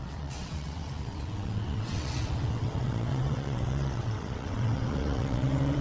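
GO Transit MP40PH-3C diesel locomotive's engine running as the train pulls slowly ahead. It gets louder, and its pitch rises near the end.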